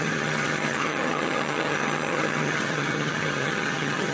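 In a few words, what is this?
gas torch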